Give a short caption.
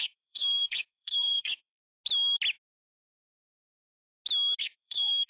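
Male ashy tailorbird calling.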